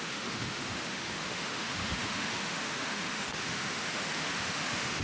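Strong wind blowing over the microphone: a steady hiss with a gusting low rumble that swells near the end. A single faint click comes about three and a half seconds in.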